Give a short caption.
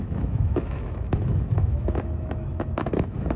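Aerial fireworks display: shells bursting in an irregular string of more than a dozen sharp bangs and cracks, over a steady low rumble.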